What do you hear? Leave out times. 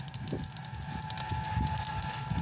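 Wood fire burning in a clay tanoor oven, crackling with many sharp pops over a low steady rumble.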